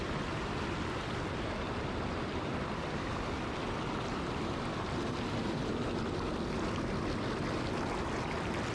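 Water rushing over a spillway's rocks, a steady, unbroken rush.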